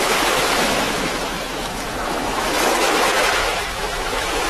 Ajia Rumeli, Crete, sea shore - waves splashing on a rocky sea shore of Libyan sea